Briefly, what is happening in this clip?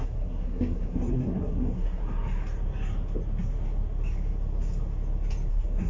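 Alexander Dennis Enviro500 MMC double-deck bus idling while held in traffic, heard inside on the upper deck.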